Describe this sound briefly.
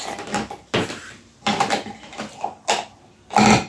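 Felt-tip markers being handled and sorted: a run of short, irregular rustles and clicks.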